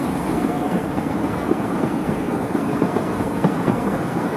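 A ride-on miniature train rolling along its track, heard from aboard: a steady rumble with a few sharp clacks from the wheels on the rails.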